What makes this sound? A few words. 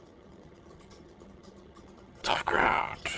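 whisper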